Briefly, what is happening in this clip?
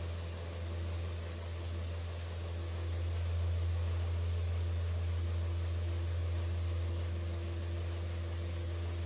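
Steady low mechanical hum with a constant hiss over it and a faint higher tone, unchanging throughout.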